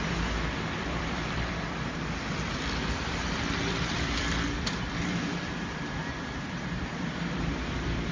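Steady low rumble of distant city road traffic, with a single faint click about four and a half seconds in.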